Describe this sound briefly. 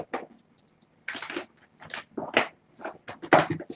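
Kittens playing on carpet and cat toys: irregular scratches, scuffles and light clicks.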